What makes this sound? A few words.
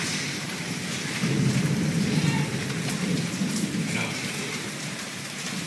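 thunderstorm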